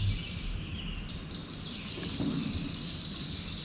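Steady outdoor insect chorus, a continuous high buzz, with faint bird calls.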